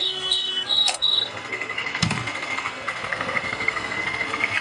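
Roadside traffic noise with a single knock about two seconds in, a few short high whistling tones at the start, and a thin high steady tone through the middle.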